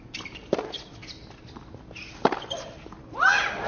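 Tennis ball struck back and forth in a rally on a hard court: sharp pops of racket on ball, the two loudest about 1.7 seconds apart, with softer footfalls between. A short rising vocal cry comes near the end.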